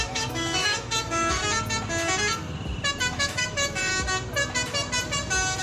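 Bus telolet horn, a Basuri multi-tone air horn, playing a rapid tune of short chord-like notes, with a brief pause about halfway through.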